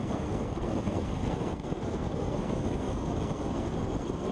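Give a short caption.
Loud, steady wind rushing over the microphone of a camera on a moving motorcycle, a dense low rumble with no distinct engine note.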